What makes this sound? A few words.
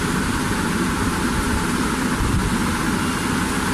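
background noise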